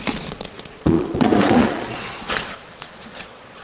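Handling knocks and thumps as a Lincoln Power MIG 210MP welder is lifted out of its cardboard box and set on a steel workbench, the loudest a second or two in, then the rustle of its plastic bag being pulled back.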